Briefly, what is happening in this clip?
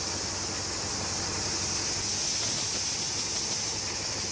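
Wheat thresher running steadily at work: a constant loud machine whir with a strong high hiss from its blower and a low engine hum underneath.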